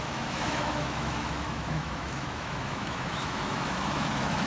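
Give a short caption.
Road traffic running steadily.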